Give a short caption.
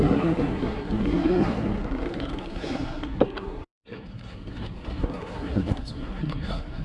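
Electric mountain bike rolling over an asphalt pump track.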